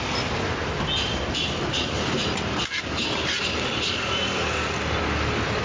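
Steady road-traffic rumble, with a few short light clicks and taps now and then.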